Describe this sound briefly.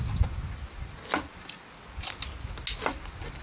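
Kitchen knife cutting ingredients on a cutting board.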